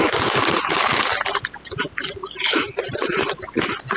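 Potato chip bag crinkling as a hand rummages inside it for a chip, densest in the first second or so, then scattered sharp crackles.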